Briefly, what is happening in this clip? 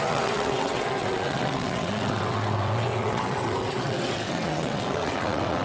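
Pro Late Model stock cars racing on a short oval, their V8 engines running hard, the pitch rising and falling as the cars come round and pass.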